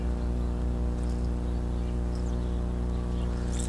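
A steady low hum with many evenly spaced overtones, unchanging in pitch and level, with one faint click at the very start.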